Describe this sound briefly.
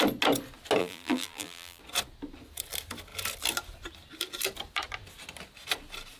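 Large bush knife chopping and chiselling a hole into a bamboo pole.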